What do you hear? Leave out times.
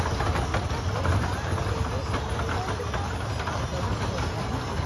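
Horse-drawn wooden wagon with spoked wheels rolling over cobblestones: a steady low rumble with scattered clicks, over the murmur of a crowd.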